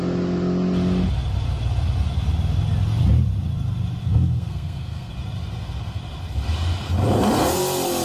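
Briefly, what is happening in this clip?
Square-body Chevy pickup's ProCharger-supercharged engine at full throttle running down the drag strip, holding a steady pitch.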